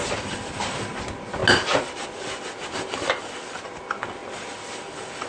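A frying pan being handled: one sharp clank about one and a half seconds in, followed by a few faint light knocks and rubbing.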